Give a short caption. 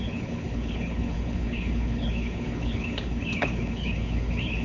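Small birds chirping in quick short calls over a steady low outdoor rumble.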